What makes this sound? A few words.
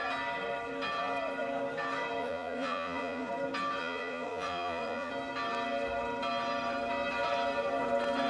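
church bell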